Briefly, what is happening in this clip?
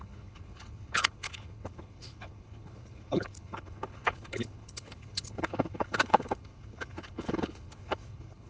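A wrench and metal fittings clinking and knocking as a replacement AC condenser is fastened into a truck's front end: scattered sharp clicks.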